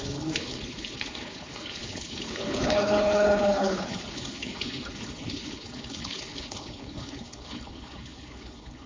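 Grade 46 hydraulic oil pouring and splashing from the opened boom hydraulic cylinder of a New Holland backhoe loader into a bucket and onto the concrete floor, a steady gushing stream. About two and a half seconds in, a loud drawn-out pitched sound, rising then falling, lasts about a second and a half.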